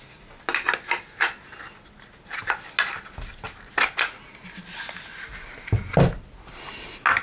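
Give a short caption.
Plastic clicks and knocks as a folded plastic laptop stand is handled on a wooden desk and its black end caps are pushed onto its ends.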